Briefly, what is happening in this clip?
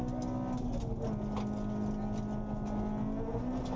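Honda Civic rally car's engine heard from inside the cabin, revving up and dropping back again and again as it is driven hard, over a steady rumble of tyres on gravel and sharp ticks of stones hitting the car.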